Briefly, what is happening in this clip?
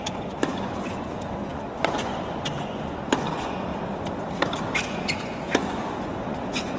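Tennis rally.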